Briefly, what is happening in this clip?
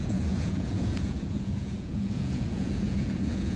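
Freight cars rolling past at close range: a steady rumble and clatter of steel wheels over the rail joints.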